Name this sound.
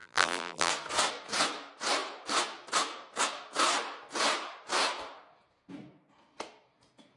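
trowel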